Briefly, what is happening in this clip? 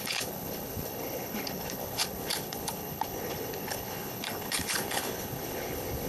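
Scattered sharp clicks and light rustles from a handheld camera being carried through tall grass.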